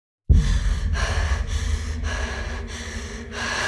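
A woman's quick, heavy breathing, about one breath every half second, over a low steady rumble. It begins after half a second of silence.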